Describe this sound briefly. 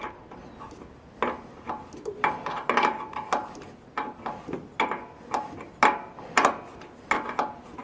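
Ratcheting wrench clicking as a nut is worked loose.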